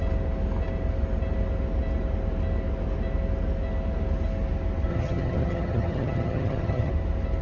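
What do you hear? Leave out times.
Diesel engine of a 2012 Kenworth W900L semi truck running steadily, heard from inside the cab as a deep, even rumble with a steady whine over it.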